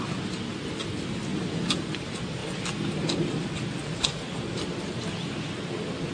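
Steady rain falling, with a few sharp clicks about one and a half, three and four seconds in.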